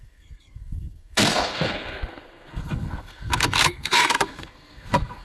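A single rifle shot about one and a half seconds in, sharp and loud, dying away over about a second. A few sharp clicks and knocks follow a couple of seconds later, over steady low wind rumble on the microphone.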